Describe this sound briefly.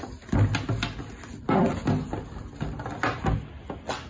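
Irregular rustling and crinkling of crumpled newspaper packing as a sling bag is unpacked and handled, with scattered light knocks on the table.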